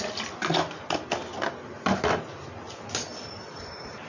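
A few scattered light clicks and knocks of handling, the loudest cluster about two seconds in, with no motor running.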